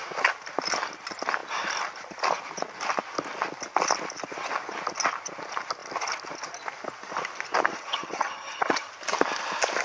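Footsteps on a gravel path and through dry grass: a quick, uneven series of crunching steps, with stalks brushing against clothing and gear.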